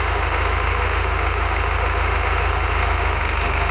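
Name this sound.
tractor engine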